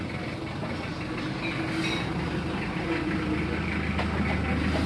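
Yamaha Sniper MX135 four-stroke single, bored up to 177cc, running at idle after four months unused, a steady low hum with light rapid clicks that gets a little louder about two seconds in. The bike has been hard to start and the owner thinks it needs a tune-up.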